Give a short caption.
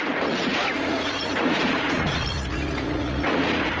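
Action-film car chase soundtrack: engines running, tyres squealing in long whines, and crashes with breaking glass.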